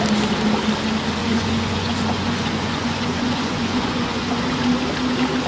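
Steady rushing of flowing stream water, with a faint low hum underneath that creeps slightly upward in pitch.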